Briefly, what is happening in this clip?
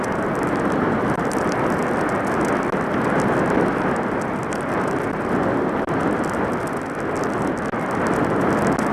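Steady rush of wind past a worn camera's microphone, mixed with skis sliding and hissing over groomed snow as a skier glides downhill.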